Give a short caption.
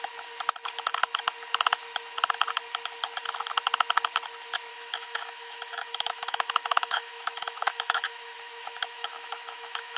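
A large kitchen knife chopping offal on a cutting board.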